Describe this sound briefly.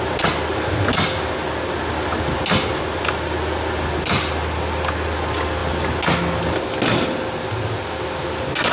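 Hand-crank steel-cable winch being cranked.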